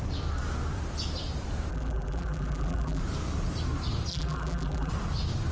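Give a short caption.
Birds calling outdoors: many short, high chirps scattered throughout, with a few lower, curving calls.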